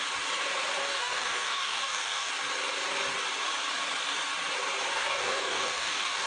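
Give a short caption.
Electric hand mixer running steadily, its beaters whipping egg whites in a stainless steel bowl.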